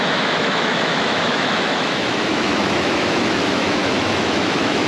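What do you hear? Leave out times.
Steady rushing of the Lammer river and its waterfalls pouring through a narrow rock gorge, its tone shifting slightly a few times.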